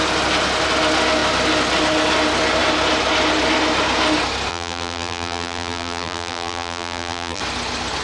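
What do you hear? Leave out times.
YuMZ-6 tractor's four-cylinder diesel engine running under way, heard from inside the cab.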